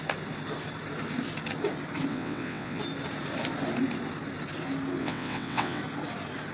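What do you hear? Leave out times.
Scissors cutting through thin cardboard in short, irregular snips while working around a circle.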